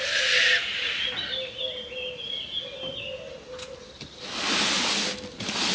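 Cardboard box scraping and rustling as it is slid and handled on a table, in two stretches: during the first second, and again from about four and a half seconds to the end. Birds chirp in the background.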